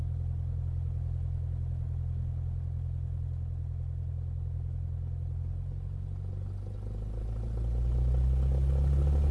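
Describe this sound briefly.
Propeller plane engine running steadily at low power.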